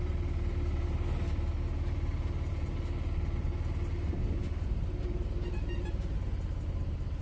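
Steady low engine drone and road noise heard from inside a moving vehicle, with a brief high chirping about five and a half seconds in.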